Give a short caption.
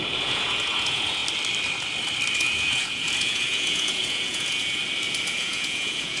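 N-gauge model train, a Keihan 600 series, running on the layout track: a steady high motor whine, with scattered sharp clicks as the wheels run over rail joints and through the points.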